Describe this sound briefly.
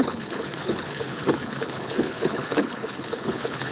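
Rain drops hitting a car's roof and windshield, heard from inside the cabin as a dense, uneven patter over a low steady hum from the car.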